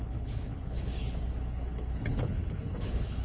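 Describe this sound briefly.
Semi truck's diesel engine running low and steady as the truck creeps forward.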